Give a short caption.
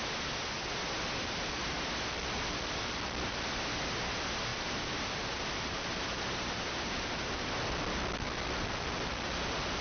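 Loud steady static hiss from an analog FPV video receiver's audio channel.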